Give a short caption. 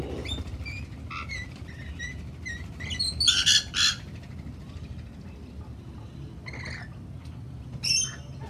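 Rainbow lorikeets calling in short, harsh screeches.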